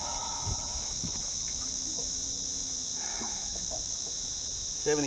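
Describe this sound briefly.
Steady high-pitched insect chorus, with scattered light clicks and knocks.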